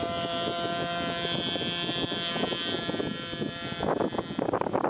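ASP .25 two-stroke nitro glow engine of a coroplast RC plane running at full throttle, a steady high-pitched buzz that fades as the plane flies away. Wind buffets the microphone from about four seconds in.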